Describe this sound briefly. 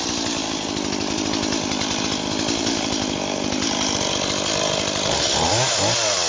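An off-road van's engine running steadily as it drives along a forest track, heard from inside the cab.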